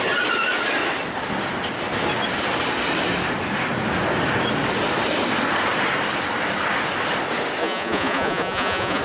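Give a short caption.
Freight cars of a double-stack container train rolling past close to the microphone: a continuous rumble and rattle of steel wheels on the rail, with repeated clacks.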